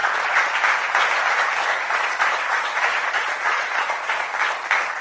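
Audience applauding: dense, steady clapping that thins out a little near the end.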